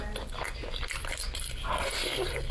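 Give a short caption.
Biting into and chewing sauce-glazed fried chicken, with repeated crunches of the fried coating between bouts of chewing.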